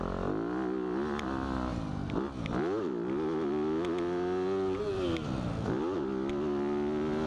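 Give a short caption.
Dirt bike engine under riding load, its pitch repeatedly climbing as the throttle is opened and dropping back when the rider shuts off for corners and jumps. Wind rushes steadily over the microphone.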